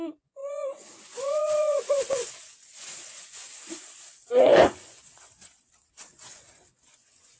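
Muffled pitched voice sounds from a mouth crammed with marshmallows in the first couple of seconds. A little under five seconds in comes one loud, short, wet burst as the marshmallows are spat into a plastic shopping bag, followed by faint crinkling of the bag.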